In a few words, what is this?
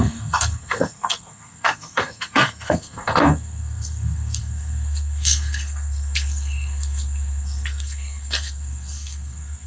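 metal clinks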